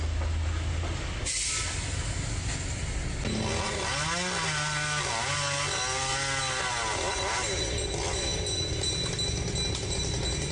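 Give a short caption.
Chainsaw running.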